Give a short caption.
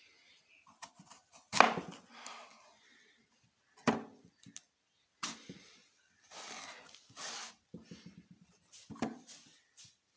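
Chef's knife slicing through a crisp apple and knocking down onto a plastic cutting board: several sharp chops, with crunching of the apple flesh between them.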